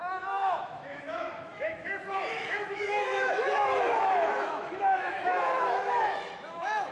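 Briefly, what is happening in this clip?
Spectators and coaches in a gymnasium shouting over one another, many voices yelling at once throughout.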